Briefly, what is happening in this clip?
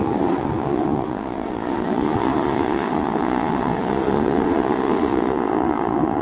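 Boeing 737-800's CFM56 jet engines running through landing, swelling to a broad roar as the airliner passes, touches down and rolls out, with wind buffeting the microphone.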